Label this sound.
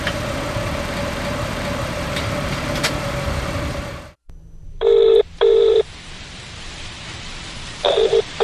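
ringback tone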